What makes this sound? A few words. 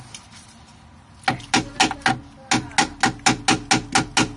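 hammer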